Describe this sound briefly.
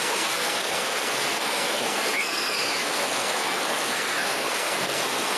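Whitewater of Khone Phapheng Falls on the Mekong River rushing over rock ledges: a loud, steady, even rush of falling and churning water.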